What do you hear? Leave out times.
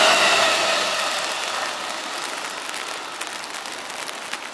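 JR East E353 series electric limited express train passing through the station at speed without stopping.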